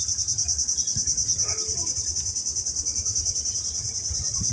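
Steady insect chorus, a high chirring that pulses about six times a second, with a few dull low thumps near the end.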